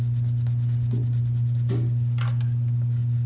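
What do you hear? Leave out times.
A steady low hum, with a few brief scratches and taps of a wax crayon being rubbed on paper on a desk.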